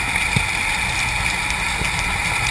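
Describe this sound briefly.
Kayak on open water: a steady wash of water and wind noise from paddling, with a few faint clicks scattered through it.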